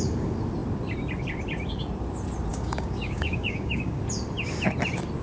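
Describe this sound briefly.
Small songbirds chirping, with many short high calls and quick trilled runs of notes, over a steady low background rumble.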